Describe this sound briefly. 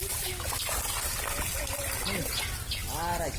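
Water sloshing and trickling around men wading through a pond as they drag a fishing net, with faint, distant voices calling now and then over a steady outdoor hiss.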